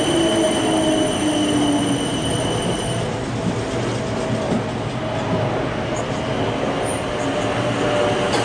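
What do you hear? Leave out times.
Class 455 electric multiple unit running through the platform and slowing, its electric whine falling steadily in pitch under a continuous rumble and clatter of wheels on rails.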